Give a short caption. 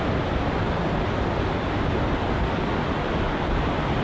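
Steady loud rushing of river rapids pouring between ice and snow-covered rocks.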